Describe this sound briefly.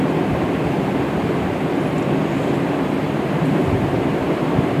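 Steady, even rushing background noise with no distinct events: room noise.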